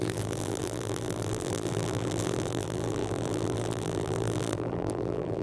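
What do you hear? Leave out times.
Stick-welding (SMAW) arc burning steadily as a fill pass is run on a beveled steel plate joint.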